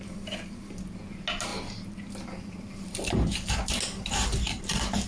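Bare hands tearing a roast pheasant apart on a wooden board, wrenching a leg from the carcass. There are a few faint crackles, then from about three seconds in a run of soft, irregular tearing and handling sounds.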